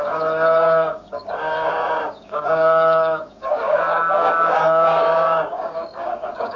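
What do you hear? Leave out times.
Two geese honking over and over in a near-continuous string of long calls: territorial alarm at a stranger.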